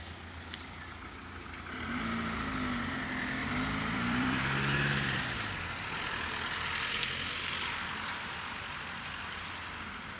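A car driving past: engine and tyre noise swell from about one and a half seconds in, and the engine note falls in pitch as it goes by, then fades toward the end. A steady low hum runs underneath.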